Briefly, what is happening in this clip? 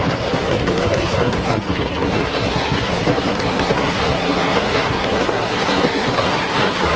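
Timber Wolf wooden roller coaster train running along its wooden track: a steady rumble and rattle of the wheels, mixed with wind on the microphone.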